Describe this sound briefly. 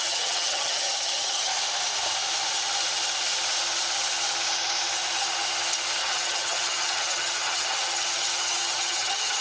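Vertical band saw running and cutting a log as it is fed into the blade.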